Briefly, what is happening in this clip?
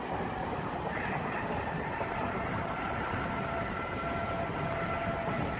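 Steady road and engine noise heard from inside a moving car, a constant rush.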